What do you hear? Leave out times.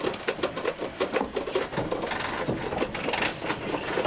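Steam locomotive Spreewald rolling slowly over old, rough track: a dense running rattle and clatter of wheels and running gear.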